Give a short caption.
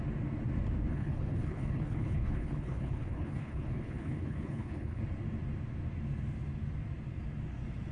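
Car driving through city streets, heard from inside the cabin: a steady low engine and road rumble.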